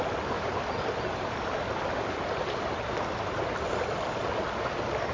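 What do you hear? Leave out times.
Steady rush of running water, even throughout.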